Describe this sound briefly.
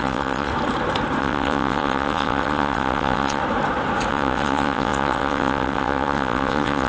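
A steady machine-like hum, with faint scattered clicks of fingers and food on plates as people eat rice and curry by hand.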